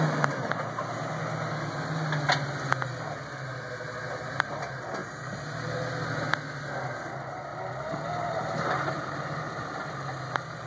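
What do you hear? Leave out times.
Jeep Wrangler's engine running at low revs as it crawls over boulders.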